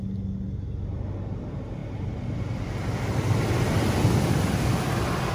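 Water jets from a Laserwash G5 touchless car wash spraying the car, heard from inside the cabin as a rushing hiss that swells about two and a half seconds in as the spray hits the windshield.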